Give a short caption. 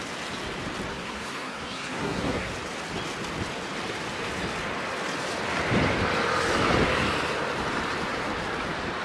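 Steady hiss of city street noise.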